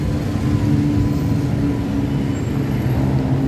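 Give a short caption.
City street ambience: a steady low rumble of road traffic, with indistinct voices of passers-by.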